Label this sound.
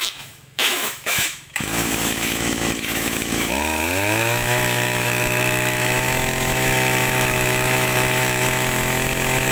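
brush cutter engine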